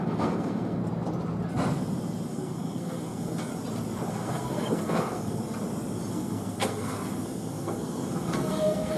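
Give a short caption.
Freight train of tank wagons rolling past, a steady low rumble of wheels on rails with irregular clacks and knocks as the wheels cross rail joints.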